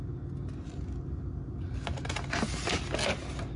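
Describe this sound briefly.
Folded paper instruction leaflet and packaging being handled and turned over by hand. It rustles and crinkles in several irregular spells, with sharp clicks and taps.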